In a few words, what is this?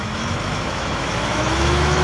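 tractor engine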